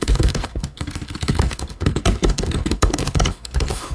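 Fast typing on a computer keyboard, a dense run of key clicks that stops shortly before the end.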